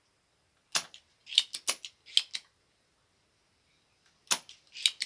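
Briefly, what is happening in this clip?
Spring-loaded solder sucker (desoldering pump) snapping and clicking as it is cocked and fired to pull molten solder from the joints of an amplifier board's output transistors. The sharp clicks come in two bunches.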